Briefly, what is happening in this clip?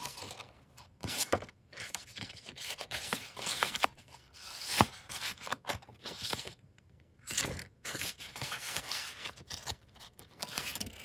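Sheets of assorted paper and thin card being handled and leafed through a stack: irregular rustling, sliding and flicking of paper, in uneven bursts with short pauses.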